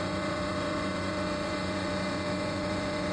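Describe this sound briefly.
DAVI 4-roll hydraulic plate roll running.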